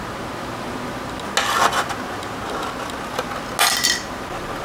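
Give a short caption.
Scissors cutting through a thin plastic candy-kit tray, the plastic clicking and clattering as it is handled.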